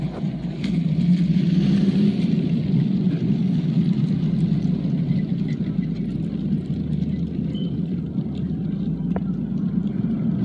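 Long Lego train on 9V track rolling steadily past close by: a continuous rumble of its wagons' wheels running on the rails, with a few faint clicks.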